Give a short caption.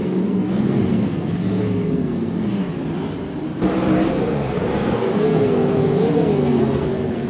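Sprint car V8 engines racing around a dirt oval, the pitch rising and falling as the cars go through the turns.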